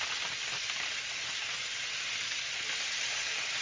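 Turkey bacon strips sizzling on a hot Rival electric griddle: a steady hiss with light crackles as more strips go down.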